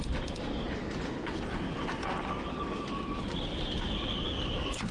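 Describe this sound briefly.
A thin board panel being prised by hand off a fibreglass boat's cabin side, creaking and cracking as it tears away from the sealant.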